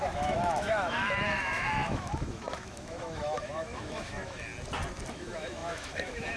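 Players' voices calling out across a softball field, unintelligible chatter with one drawn-out shout about a second in, and a couple of sharp clicks.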